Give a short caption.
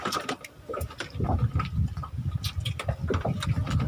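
Irregular small clicks and taps of people eating by hand, picking at grilled fish and handling plastic bowls.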